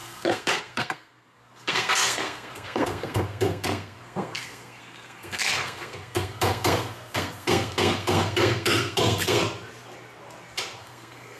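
Hammering under a kitchen counter: groups of sharp knocks, with a quick run of blows about four a second a little past the middle.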